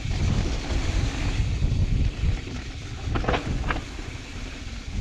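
Wind buffeting the action-camera microphone over the rumble of a Commencal Clash mountain bike's tyres rolling fast down a loose gravel trail. A few sharp clatters, typical of chain and frame rattle over rough ground, come about three and a half seconds in.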